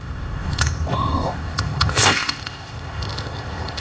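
A short shouted call of "pull" about a second in, then a single loud shotgun shot at a trap target about two seconds in, with a brief ringing tail.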